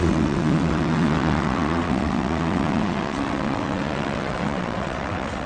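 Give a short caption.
Sports car engines running and accelerating, their pitch rising in several pulls in the later part.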